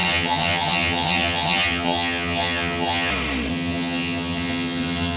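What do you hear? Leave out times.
Two-stroke gas chainsaw cutting a notch into a palm trunk.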